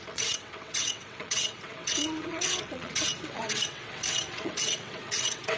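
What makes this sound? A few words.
ratchet wrench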